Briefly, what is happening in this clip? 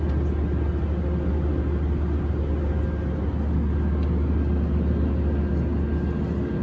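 Jet airliner cabin noise in flight.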